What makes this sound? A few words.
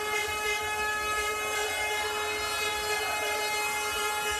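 vehicle horn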